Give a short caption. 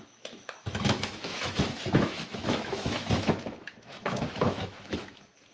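A German shepherd nosing and shoving a cardboard box of plastic balls along a wooden floor.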